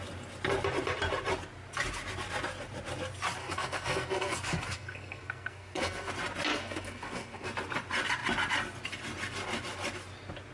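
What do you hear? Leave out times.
Kitchen tap running into a stainless steel sink while a bristle bottle brush is rinsed and rubbed under the stream.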